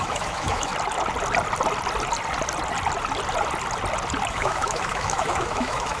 The Train river, recorded underwater, in a very bucolic landscape.